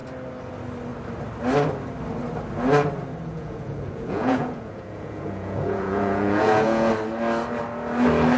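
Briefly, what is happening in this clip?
BMW M4 GT4 race car's twin-turbo straight-six, heard from inside the cockpit at full load. It pulls hard with quick upshifts.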